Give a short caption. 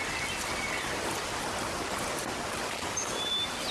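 Woodland ambience: the steady rush of a forest stream with birds chirping and whistling over it, and a couple of sharp clicks.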